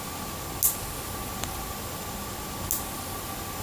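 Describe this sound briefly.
5 mm magnet balls clicking together as they are handled.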